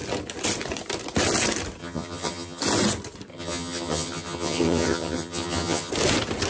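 A paper gift box's lid being ripped open and its wrapping paper crinkling and tearing, in irregular rustling bursts, loudest about a second in.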